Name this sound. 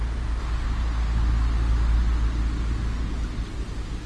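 road traffic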